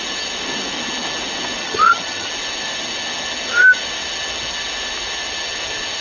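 Two short rising whistles about two seconds apart, the second louder, over a steady background hiss.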